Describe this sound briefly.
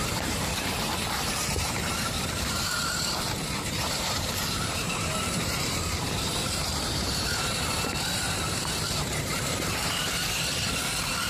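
RC rock crawler's Hobbywing Fusion Pro brushless motor and geared axle whining, the pitch wavering with the throttle as it climbs stone steps, with light clicks and knocks of tyres and chassis on the stone.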